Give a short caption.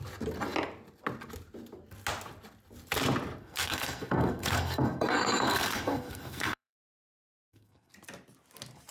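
A cured epoxy resin casting being broken out of its mold: the laminate band is peeled away and a screwdriver pries between the resin and the base board, giving irregular cracks, knocks and scrapes with a brief squeak.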